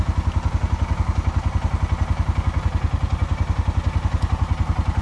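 Engine of an Arctic Cat side-by-side utility vehicle running at a steady speed, a deep, fast, even pulsing that does not rise or fall.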